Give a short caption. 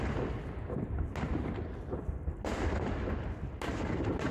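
Many aerial fireworks going off across a town: more than a dozen sharp bangs, each with a rolling, fading tail, over a continuous low rumble and crackle of more distant blasts.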